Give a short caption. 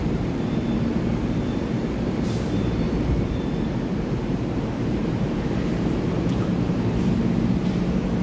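Taiwan Railway EMU3000 electric multiple unit at an underground platform: a steady low rumble with a motor hum.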